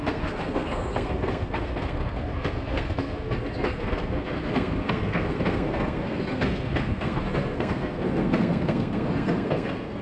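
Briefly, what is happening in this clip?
Sri Lanka Railways passenger train running along the track, its wheels clicking steadily over the rail joints over a continuous rumble.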